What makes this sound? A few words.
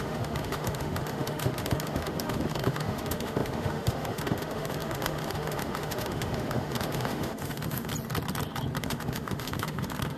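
clicking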